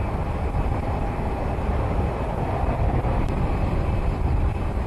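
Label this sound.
wind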